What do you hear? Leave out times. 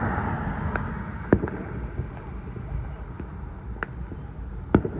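Fireworks going off in an irregular series of sharp bangs and pops, a few close together and some louder than others.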